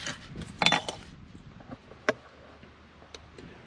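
Handling noise from a plastic handheld shower head and its hose being moved about: a brief rustle, a cluster of sharp clicks about a second in, one more sharp click a little past halfway, then a few faint ticks.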